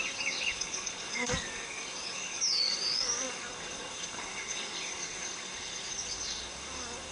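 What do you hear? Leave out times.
Honeybees buzzing around an open hive.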